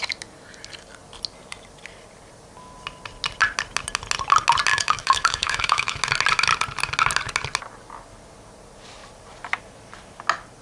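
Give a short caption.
Wooden chopsticks beating egg in a glass bowl.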